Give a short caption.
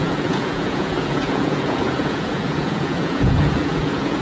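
Steady, even background noise of the kind a fan or air conditioner gives.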